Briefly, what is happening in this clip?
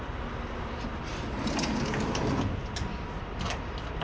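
Stainless steel tanker manway lid being shut and its clamps latched.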